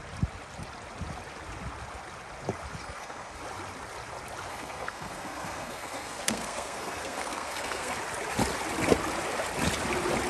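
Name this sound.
kayak paddle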